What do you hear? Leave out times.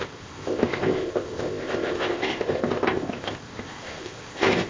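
Handling noise as small plastic toy figures are moved by hand on a wooden floor: soft scraping and rustling.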